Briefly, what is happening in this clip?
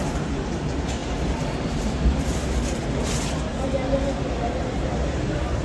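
Indistinct background voices and general crowd noise of a busy indoor exhibition hall.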